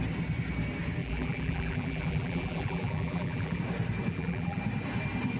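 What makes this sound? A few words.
ship engine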